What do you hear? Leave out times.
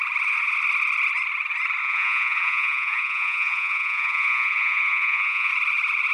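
Dense chorus of many gray treefrogs trilling at once, their overlapping calls merging into a steady, unbroken wall of sound.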